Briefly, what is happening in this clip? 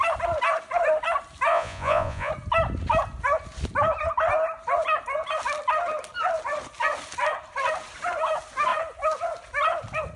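A pack of hunting hounds giving tongue on a chase.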